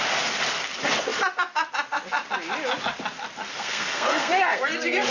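Crumpled newspaper packing rustling and crinkling as hands dig through a cardboard box, with a run of quick crackles about one and a half seconds in.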